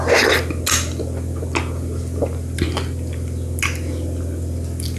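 Close-miked mouth sounds of eating wheat fufu with okra soup by hand. A wet smack comes as a morsel goes into the mouth about half a second in, then a sharp click, then a few soft, sparse chewing clicks over a steady low hum.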